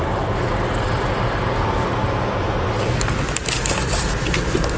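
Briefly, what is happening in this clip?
Steady engine and road noise heard inside a car's cabin while driving at low speed, around 20 mph.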